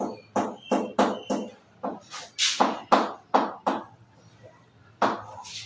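Chalk writing on a blackboard: a quick run of short tapping, scratching strokes, about three a second, for the first four seconds. Two more strokes follow near the end.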